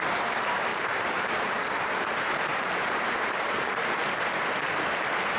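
Audience applauding, a steady dense clapping throughout.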